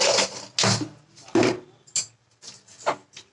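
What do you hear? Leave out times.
A hand turning and pressing wet leafy greens in an aluminium pot, heard as a string of short, separate rustles and light knocks.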